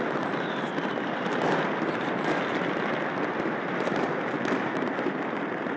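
Many fireworks and firecrackers going off at once across a city, a dense, steady crackle of countless bangs and pops that merge into one another with no gaps.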